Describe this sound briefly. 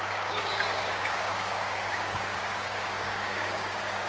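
Small brook flowing after rain: a faint, steady rush of water.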